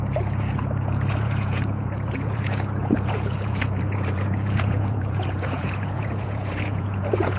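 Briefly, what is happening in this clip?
Kayak paddling: repeated paddle splashes and water drips against an inflatable kayak. Under it.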